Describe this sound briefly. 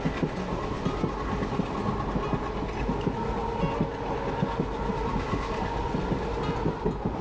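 Passenger train running along the track, heard from beside the coaches: a steady rumble of wheels on rail with continuous clickety-clack.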